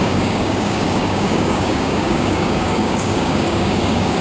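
Automatic powder coating spray line running: a steady, loud, noisy rush with a low hum underneath and no breaks.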